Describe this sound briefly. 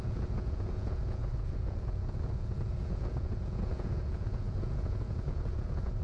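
Bass boat's outboard motor running steadily at a constant pitch while under way, with heavy wind buffeting on the microphone.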